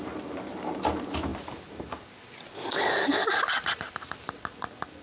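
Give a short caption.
Paint-pouring spinner turning a canvas with a low rumble.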